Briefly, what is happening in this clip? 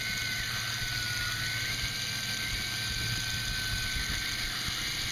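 Cordless drill boring a hole through a fibreglass boat deck.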